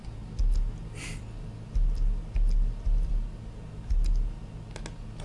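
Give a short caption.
Scattered clicks of a computer mouse and keyboard being worked.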